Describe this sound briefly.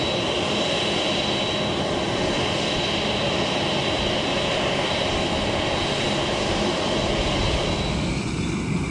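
Jet engines of a taxiing Boeing 747 jumbo jet, a steady rushing noise.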